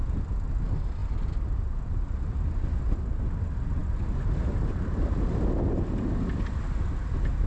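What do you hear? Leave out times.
Car driving along the road: a steady low rumble of road and wind noise, swelling gently a few times.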